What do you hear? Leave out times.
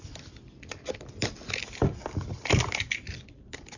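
Packing material crinkling and tearing by hand as wrapped jewelry is unpacked, with scattered sharp clicks and light knocks of small items being handled.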